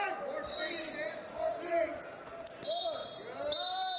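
Wrestling shoes squeaking repeatedly on the vinyl mat as the two wrestlers hand-fight and drive in, in short rising-and-falling squeals, with voices calling out around the mat.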